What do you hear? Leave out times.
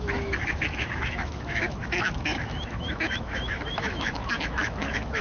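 A flock of mallards quacking, many birds calling over one another in short, irregular quacks.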